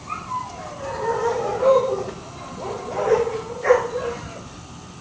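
A dog whining: wavering, sliding whimpers in several stretches, dying away about four and a half seconds in.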